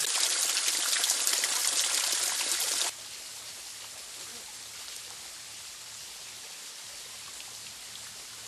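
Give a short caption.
Water trickling and splashing in thin streams down a wet, mossy rock face.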